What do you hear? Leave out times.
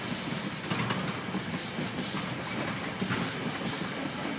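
Freight train's container flat wagons rolling past at about 30 km/h: a steady rumble of steel wheels on rail.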